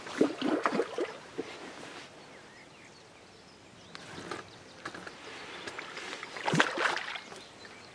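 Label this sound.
fish splashing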